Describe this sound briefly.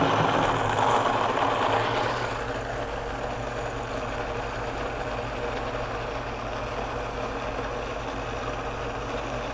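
Fellow Ode flat-burr coffee grinder running under a load of whole beans.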